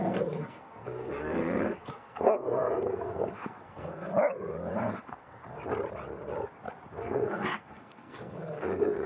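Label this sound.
dog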